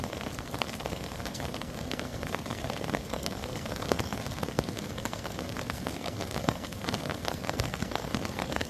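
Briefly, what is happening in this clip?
Steady rain falling and dripping onto surfaces: an even hiss with many small sharp ticks.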